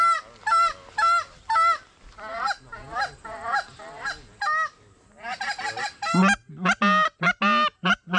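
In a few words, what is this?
goose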